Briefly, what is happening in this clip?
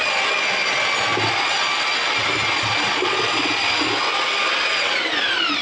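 Electric drill with a paddle mixer running at steady speed, stirring thick tile adhesive in a plastic bucket.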